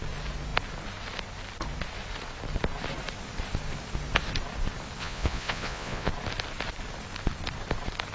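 Ambient noise from a Raspberry Pi noise generator: scattered irregular crackles and clicks, rain-like, over a low shifting hum.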